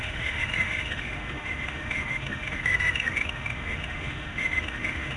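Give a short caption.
A busy chorus of many short, high chirping calls from wild animals at a waterhole, mostly birds.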